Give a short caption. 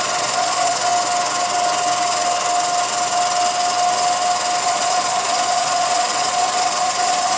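Home-movie film projector running.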